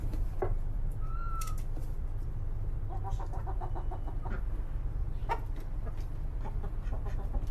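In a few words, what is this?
chicken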